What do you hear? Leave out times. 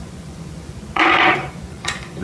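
Handling noise from mounting a tennis racquet on a stringing machine's frame support: a light click.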